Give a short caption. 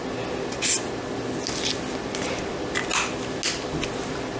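Sharpie marker scratching a few strokes on a paper notepad.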